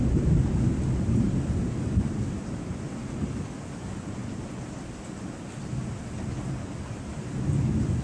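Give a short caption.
Thunder rumbling over steady rain.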